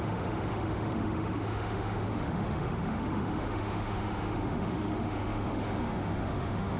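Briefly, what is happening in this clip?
Aerolite 103 ultralight's two-stroke engine running steadily in cruise flight, with wind rushing over the airframe and microphone.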